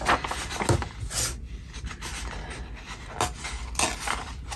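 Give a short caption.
Printed paper pages being torn by hand in short, irregular rips, with rustling and small taps as the paper is handled.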